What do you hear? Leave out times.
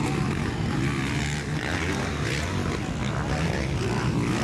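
Several motocross dirt bikes racing on a dirt track, their engines revving up and down as the riders climb and jump.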